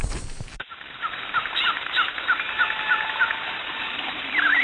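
A loud noise cuts off abruptly under a second in. It is followed by birds chirping: a run of short, evenly spaced chirps, then two louder slurred calls near the end.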